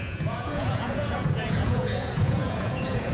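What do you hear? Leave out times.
Basketball game noise in a gym: a ball bouncing on the court amid players' and spectators' voices.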